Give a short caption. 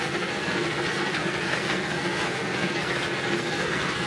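Screw-type mustard oil expeller running under load, crushing seed and pushing out oil cake: a steady mechanical noise with a constant hum.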